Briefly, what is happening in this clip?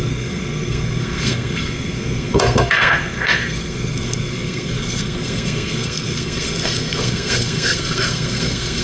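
Silicone spatula knocking and scraping against a nonstick frying pan and dish as vegetable spread is put in to melt.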